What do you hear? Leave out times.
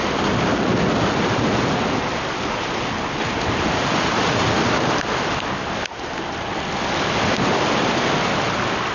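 Sea washing on a shingle shore in slow swells, with wind buffeting the microphone.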